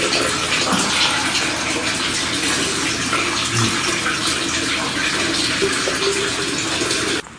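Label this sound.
running water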